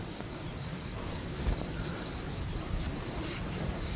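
Steady chorus of insects chirping high in pitch, over a low outdoor rumble.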